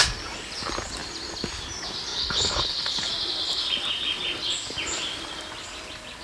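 Wild birds singing and chirping in a rapid, high-pitched run, loudest through the middle. A single sharp click comes just after the start.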